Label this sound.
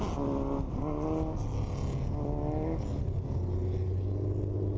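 car engine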